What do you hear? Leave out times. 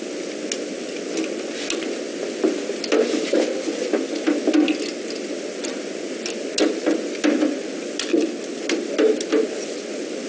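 Screwdriver working the terminal screws of a two-pole circuit breaker held in the hand, fastening the black and red wires, with irregular small clicks and rattles of the breaker and tool.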